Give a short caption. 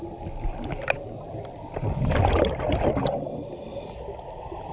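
Scuba regulator exhalations.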